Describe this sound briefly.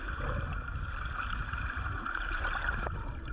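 Muffled rush and low rumble of lake water heard through a camera held underwater beside a swimmer.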